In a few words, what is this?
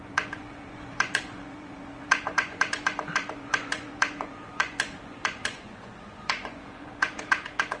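button presses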